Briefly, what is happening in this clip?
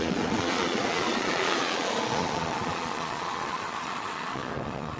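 Intermodal freight train hauled by electric locomotives passing close by at speed.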